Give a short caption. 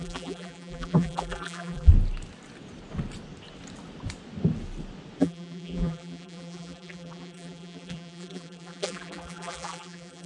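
Kayak paddle strokes in shallow, still water.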